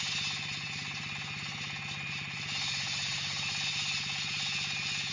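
38 HP diesel engine of a tracked concrete floor saw running steadily under load, with a rapid, even firing beat, while its large diamond blade wet-cuts the concrete slab with a steady grinding noise.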